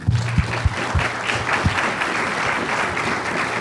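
Audience applauding steadily, starting just after a speaker's closing thanks. There are a few low thumps in the first two seconds.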